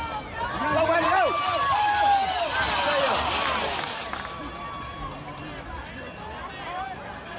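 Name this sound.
crowd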